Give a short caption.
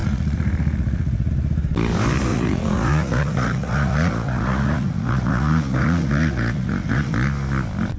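Dirt bike engines revving hard on a muddy climb, the pitch rising and falling with the throttle as the bikes pull through the mud.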